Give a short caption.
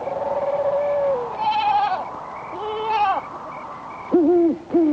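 A goat bleating several times, some calls wavering.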